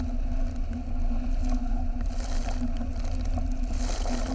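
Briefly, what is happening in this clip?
Water rushing and splashing past the hulls of a Hobie 16 catamaran sailing fast, with heavy wind rumble on the boat-mounted camera's microphone, a steady hum underneath and repeated splashes of spray.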